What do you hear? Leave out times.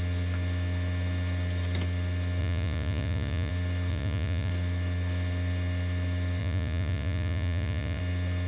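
Incubator's electric fan motor running with a steady low hum and a stack of constant tones above it, unchanging throughout.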